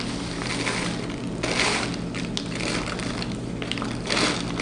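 Paper inner bag of a box of dry baking mix rustling and crinkling as the mix is shaken out into a glass measuring cup.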